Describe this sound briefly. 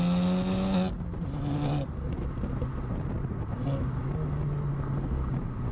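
Exhaust of a 2016 VW Golf R's turbocharged 2.0-litre four-cylinder, running a catless downpipe ahead of the stock resonator and rear muffler, heard from the rear of the moving car.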